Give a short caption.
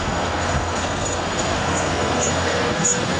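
Street traffic with a heavy truck's engine growing louder as it approaches and turns past, over a steady low hum.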